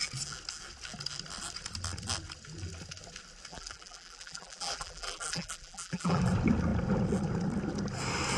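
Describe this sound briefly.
Underwater sound on a scuba night dive heard through a camera housing: low bubbling surges from the diver's exhalations, with many scattered short clicks.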